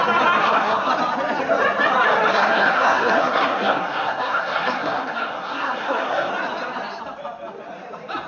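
A crowd of people laughing together, many voices at once, fading out gradually over the last few seconds.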